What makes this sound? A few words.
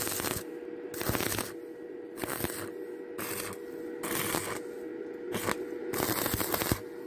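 welding arc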